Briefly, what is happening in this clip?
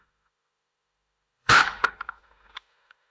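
Scattered clicks and knocks from a shotgun and its barrel-mounted camera being handled.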